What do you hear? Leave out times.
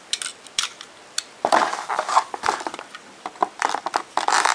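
Utility knife cutting and prying through a stiff, hard plastic clamshell blister pack. It makes irregular runs of crackling, scraping and clicking, with short pauses between cuts.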